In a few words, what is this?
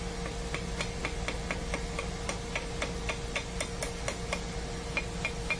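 hammer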